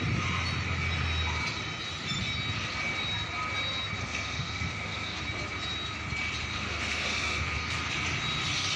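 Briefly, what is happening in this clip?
Heavy diesel container truck running at low speed as it manoeuvres, its low engine drone rising and falling, with a high-pitched warning beeper sounding over it.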